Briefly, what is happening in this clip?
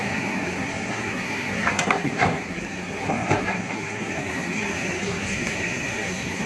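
Tata Hitachi Zaxis 220 excavator's diesel engine running steadily under working load as it digs rock and earth.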